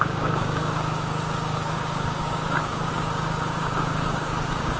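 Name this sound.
motorcycle engine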